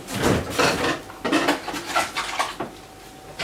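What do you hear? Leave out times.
Irregular knocks, clicks and clatters of objects being handled at a kitchen counter.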